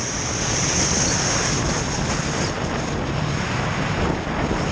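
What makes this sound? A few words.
wind noise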